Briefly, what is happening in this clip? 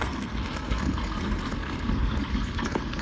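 Lake ice crackling and water gurgling where an ice lead is opening, over a low rumble.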